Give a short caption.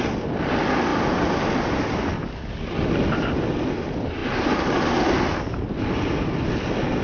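Wind rushing over the microphone during a run down a ski slope.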